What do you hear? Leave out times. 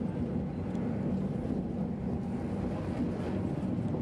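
Tram running along street track, heard from inside the car: a steady rumble of traction motors and steel wheels on the rails.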